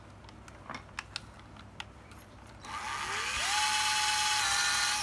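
Black & Decker cordless drill-driver run with nothing in the chuck. After a few light handling clicks its motor spins up about three seconds in, the whine rising in pitch, runs steadily, then stops sharply near the end as the brake catches.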